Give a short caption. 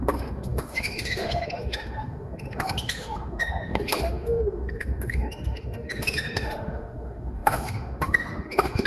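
Badminton doubles rally: a string of sharp racket strikes on the shuttlecock, about a dozen, mixed with short squeaks of shoes on the court floor.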